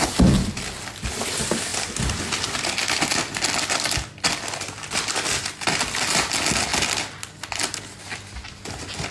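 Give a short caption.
Plastic mailer bags and a polythene sheet rustling and crinkling as they are handled and pressed into a cardboard box, with scattered clicks and taps from the small packed boxes.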